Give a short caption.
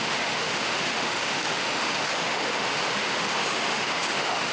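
Steady rain falling, with a few sharp taps of drops hitting something close by.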